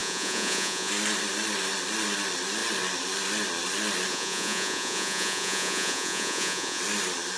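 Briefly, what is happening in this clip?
Pulse MIG arc from a Miller XMT 304 welding aluminum, laying a corner-to-corner weld on a fuel tank.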